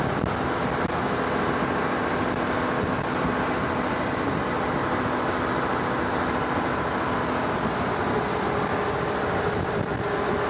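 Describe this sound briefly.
A longtail boat's engine running steadily while under way: a loud, even drone with a thin, high whine that wavers a little in pitch.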